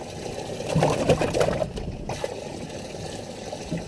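Water splashing and trickling, loudest between about a half and one and a half seconds in, then a brief break and a quieter, steady trickle.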